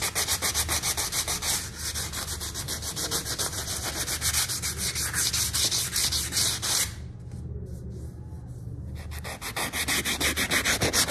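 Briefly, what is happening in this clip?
Abrasive sanding on the steel of a vintage Wilton C-clamp.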